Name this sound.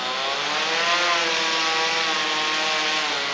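chainsaw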